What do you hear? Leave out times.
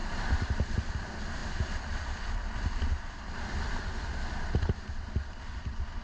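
Wind buffeting the camera microphone while snowboarding downhill, over a steady hiss of the board sliding and scraping across the snow.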